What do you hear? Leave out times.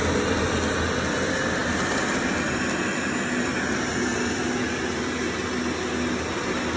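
Dreame L20 Ultra robot vacuum cleaner running: its suction fan and brushes give a steady whir as it drives over the floor.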